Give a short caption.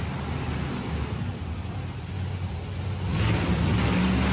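Off-road racing engines revving hard in repeated surges, the pitch climbing and dropping as they accelerate and back off.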